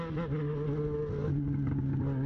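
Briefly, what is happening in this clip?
Yamaha XJ6's inline-four engine with a 4-into-1 straight-pipe exhaust, pulling under acceleration on the road.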